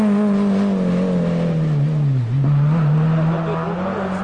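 A rally car's engine at full throttle as the car passes close and pulls away. Its pitch falls through the first couple of seconds, dips sharply about two and a half seconds in, then climbs back up and holds as the car accelerates away.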